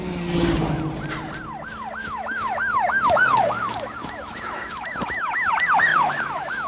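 Police car siren in rapid yelp mode, quick falling wails about four a second, swelling louder and softer, with a low rumble in the first second or so.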